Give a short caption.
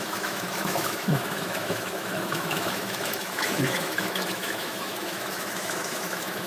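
Tap water running steadily in a thin stream and splashing into a plastic colander in a sink, with occasional short knocks and scrapes of a knife on a wooden cutting board as fish is filleted.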